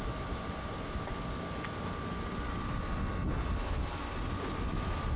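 Wind buffeting the microphone outdoors: an uneven low rumble that swells in gusts about three seconds in and again near the end, under a faint steady high hum.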